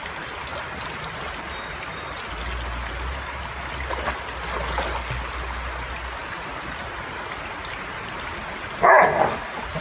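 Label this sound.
creek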